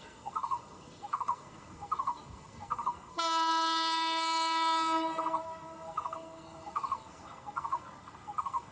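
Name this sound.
train horn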